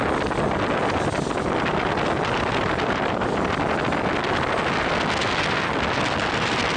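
Steady road noise from a moving vehicle on a wet street, tyres on wet asphalt, with wind buffeting the microphone.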